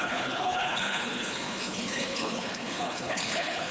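Indoor basketball game in a gym hall: players' voices calling out over short, high sneaker squeaks on the court and a basketball bouncing, all echoing in the hall.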